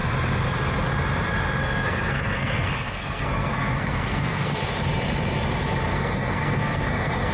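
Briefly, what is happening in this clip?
AG120 rice combine harvester running steadily at work, its engine and machinery giving a continuous rumble with a steady high whine above it.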